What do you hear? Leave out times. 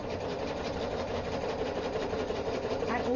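Serger running a coverhem stitch along the hem of a knit top: a fast, even run of stitches held at a steady speed.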